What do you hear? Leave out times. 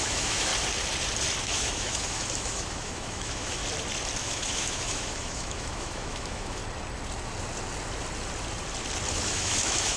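Harbour water lapping with wind rushing over it: a steady noisy wash with a low rumble underneath.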